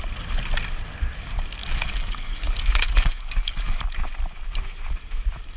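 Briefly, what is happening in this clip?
Wind buffeting the microphone and tyre rumble from an e-bike riding fast over a forest trail, with frequent sharp knocks and rattles as it takes bumps.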